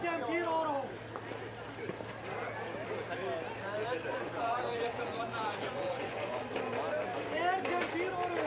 Kollwitzkiez, Berlin, Deutschland - Berlin. Kollwitzplatz – Markt
Standort: Kollwitzplatz, Kollwitzstraße Ecke Wörther Straße. Blick Richtung Nordwest und Südost.
Kurzbeschreibung: Wochenmarkt mit Marktschreiern und Publikum.
Field Recording für die Publikation von Gerhard Paul, Ralph Schock (Hg.) (2013): Sound des Jahrhunderts. Geräusche, Töne, Stimmen - 1889 bis heute (Buch, DVD). Bonn: Bundeszentrale für politische Bildung. ISBN: 978-3-8389-7096-7